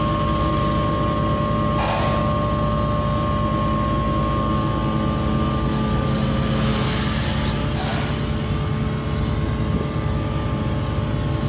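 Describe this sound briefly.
Small toy quadcopter's motors and propellers whirring steadily in flight, a constant high hum over a low mechanical rumble.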